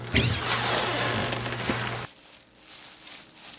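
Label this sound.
thud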